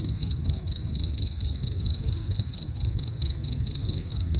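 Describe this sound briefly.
Crickets chirping in a steady, high pulsing chorus.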